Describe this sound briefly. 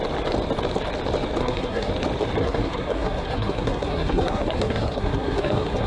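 Wind and tyre noise while riding an electric bicycle: a steady rushing noise with scattered small clicks and rattles.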